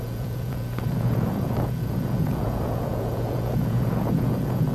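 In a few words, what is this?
battle rumble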